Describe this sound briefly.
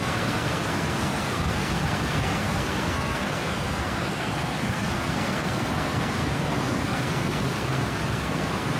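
Steady rush of surf breaking and washing up a sandy beach, with low wind noise on the microphone.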